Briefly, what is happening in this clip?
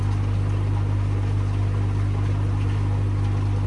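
Steady electrical hum from running pond filter equipment.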